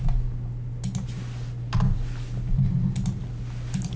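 Computer keyboard keystrokes and mouse clicks while a spreadsheet formula is entered: about five separate clicks over a low, steady hum.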